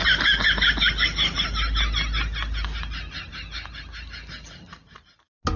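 A cat's rapid chattering call, about six short chirps a second, fading and stopping about four and a half seconds in.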